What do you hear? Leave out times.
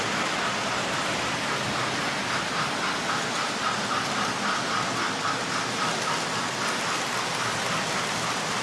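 Model railway trains running on the layout's track: a steady rushing whirr of small motors and wheels on rails.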